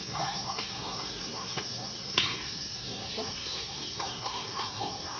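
Insects and birds chirping in many short, scattered calls over a low steady hum, with one sharp click about two seconds in.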